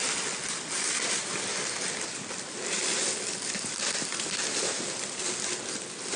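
Thin plastic shopping bags rustling and crinkling on and off as a cat pushes its head in among lettuce, with a sharper crackle about three and a half seconds in.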